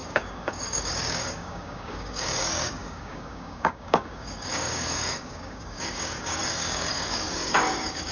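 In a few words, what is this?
concrete block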